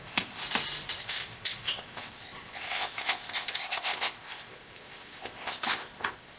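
Scattered light clicks, taps and rustles of a soldering iron and wires being handled while a wire is soldered onto a flight controller board, with a few short bursts of hiss.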